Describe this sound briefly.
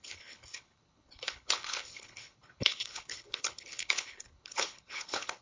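Adhesive tape pulled off the roll and torn, with bouquet wrapping paper and clear cellophane crinkling and rustling as they are handled, in irregular bursts.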